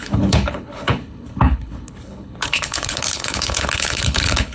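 Tarot deck handled over a wooden table: three sharp knocks about half a second apart, then a riffle shuffle, a fast run of card flicks lasting about two seconds.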